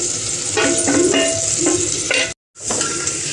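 Fried paneer cubes pushed off a steel plate into a pressure cooker of sizzling peas and onions, with a wooden spatula scraping and several sharp clinks against the metal; the sound cuts out for an instant about two and a half seconds in, then a steel ladle stirs and scrapes in the cooker.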